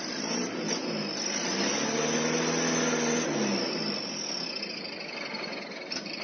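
Dump truck's diesel engine running, revved up about one and a half seconds in and then eased back down.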